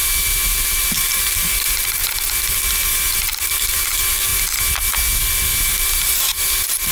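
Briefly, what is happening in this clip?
Cordless jobsite fan running steadily, with scattered clicks and knocks from a cordless drill-driver working the trolling-motor mount's Phillips-head screws. The screws are spinning freely in place rather than backing out.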